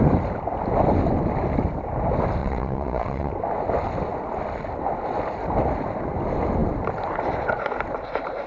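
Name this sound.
wading water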